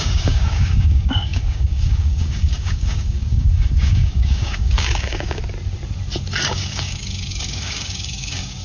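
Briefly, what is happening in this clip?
Scattered scrapes, knocks and footsteps as a covered in-ground barbacoa pit is being uncovered.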